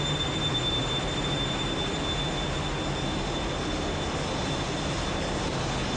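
Loud, steady machinery noise inside a container ship's engine room, a dense rumble of the running engines and auxiliary machinery with a thin constant high whine over it.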